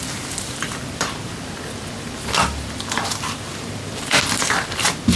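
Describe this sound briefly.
Sticky glitter slime being stretched and kneaded by hand, making sharp sticky pops and crackles.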